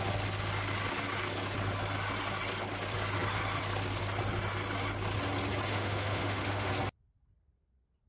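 Bandsaw running with a steady motor hum while its blade cuts through small pieces of wood. The sound cuts off abruptly about six and a half seconds in.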